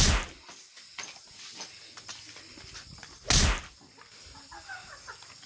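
Two loud impact thuds about three seconds apart, the hits of a staged fight: a kick, then a blow to the head.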